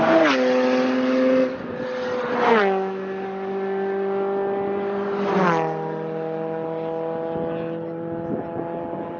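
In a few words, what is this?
race car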